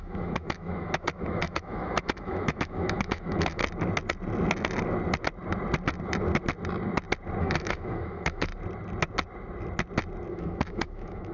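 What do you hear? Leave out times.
Plastic cruiser skateboard rolling on pavement, heard from right under the deck.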